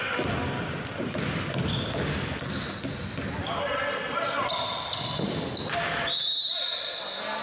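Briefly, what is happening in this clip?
Basketball game in a gym hall: a ball being dribbled on the wooden court, with short high sneaker squeaks and people talking and calling out through it.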